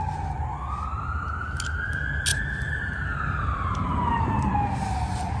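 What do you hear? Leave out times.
Emergency vehicle siren in a slow wail.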